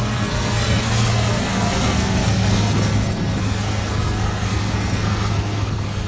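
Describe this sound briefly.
Farm tractor engines running steadily as tractors drive past one after another.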